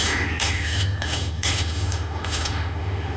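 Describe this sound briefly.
Plastic spoon clicking and scraping as condensed milk is spooned from a cup into a stainless steel bowl of flour: a run of light, irregular taps, over a steady low hum.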